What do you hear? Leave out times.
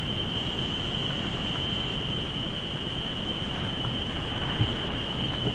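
A faint, steady high-pitched tone that holds throughout.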